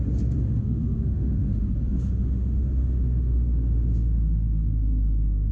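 A loud, steady low rumble, with a few faint high ticks about half a second, two seconds and four seconds in.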